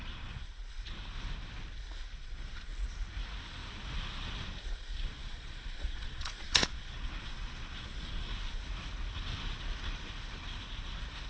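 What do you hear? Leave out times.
Wind buffeting the microphone of a deck-mounted GoPro, over water rushing and splashing against the hull of a Laser dinghy sailing fast in strong wind. A few sharp knocks stand out.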